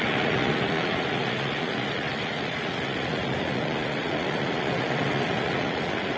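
Ocean surf breaking and washing up the shore: a steady rushing wash of water, a little fuller about half a second in.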